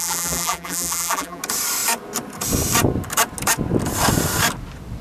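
Cordless drill/driver driving grill bolts, its motor whirring in a series of short stop-start bursts, then one longer run that stops near the end.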